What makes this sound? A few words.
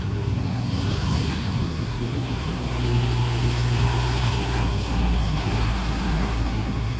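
tractor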